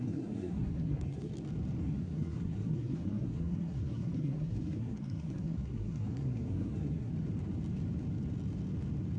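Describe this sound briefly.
Steady low rumble of a jet airliner heard from inside the cabin as it rolls along the runway on the ground, engine noise mixed with the rumble of the wheels.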